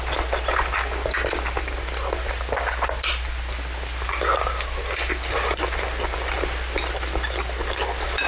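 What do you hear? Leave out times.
Close-miked chewing of spicy instant noodles and a sausage: irregular wet mouth clicks and smacks, with bites into the sausage.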